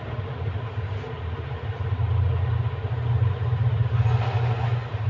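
Electric fan running, a steady low drone. About four and a half seconds in there is a brief rustle of folded cloth being handled.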